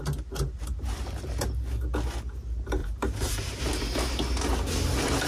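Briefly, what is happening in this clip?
Light clicks and taps of hands working a plastic weed-guard cover onto a baitboat's propeller housing.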